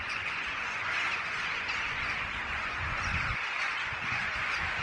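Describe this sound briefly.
A large flock of rooks cawing, a dense and continuous chorus of overlapping harsh calls.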